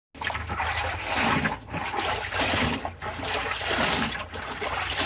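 Water splashing and trickling as a dyed batik cloth is pulled up out of a steel drum of water and drips back into it. The drum is the boiling bath that strips the wax from the cloth.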